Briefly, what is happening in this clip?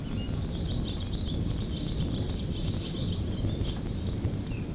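Outdoor ambience: high chirping in quick bouts, over a steady low rumble.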